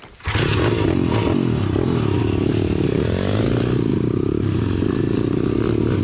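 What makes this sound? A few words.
pit bike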